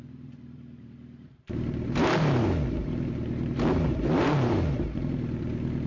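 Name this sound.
motorcycle engine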